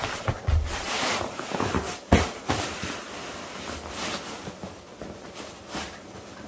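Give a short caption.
Irregular rustling of fabric and soft knocks as folded clothes and a zippered fabric storage box are handled and pressed down.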